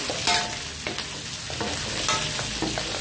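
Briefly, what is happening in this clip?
Squash and okra sizzling in hot oil in an aluminium wok while a metal ladle-spatula stirs them, scraping and clicking against the pan many times.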